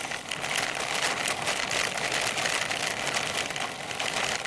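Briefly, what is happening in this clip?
Bicycle rolling fast down a loose gravel road: a continuous crunch and rattle of tyres over gravel, with a dense stream of small clicks and a steady buzz from the bike and its seat-post camera mount.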